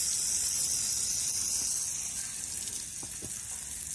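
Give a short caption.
Water spraying from a hose onto a young horse's wet coat.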